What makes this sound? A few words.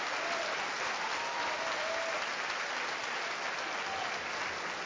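audience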